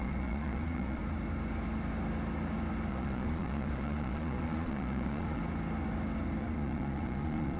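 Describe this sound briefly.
John Deere X585 garden tractor engine running steadily under load, driving a front-mounted snowblower that is throwing snow.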